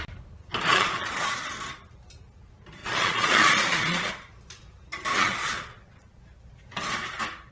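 A wide drywall knife is drawn across wet joint compound on a textured ceiling, knocking down fresh skip trowel texture. It gives four soft scraping strokes, the longest about a second and a half.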